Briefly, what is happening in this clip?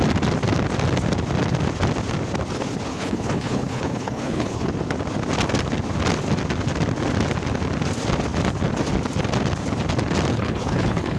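Loud wind buffeting the microphone at an open window of a moving train, over the steady rumble of the train running, with frequent short clicks throughout.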